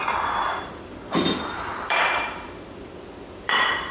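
Kitchen tableware clatter: a metal spoon clinking and scraping against glass mixing bowls, and a plate set down on the counter. It comes as several sharp clinks about a second apart, the last near the end ringing briefly like glass.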